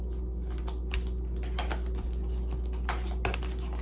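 Tarot cards handled and shuffled in the hands: a scattering of light, irregular clicks and taps of card edges, over a steady low hum.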